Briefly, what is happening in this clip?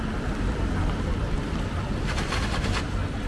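City street ambience in light rain: a steady low rumble and hiss of traffic and wind on the microphone.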